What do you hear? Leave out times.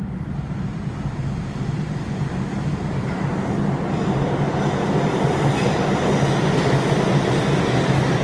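R142 subway train pulling into the station: the rumble of its wheels on the rails builds as it comes in.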